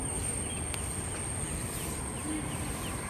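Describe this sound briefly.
Shallow river water sloshing and churning around a nylon hand net being worked among rocks.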